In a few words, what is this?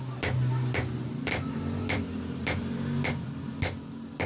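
hammer on anvil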